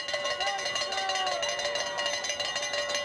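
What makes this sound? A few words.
cowbell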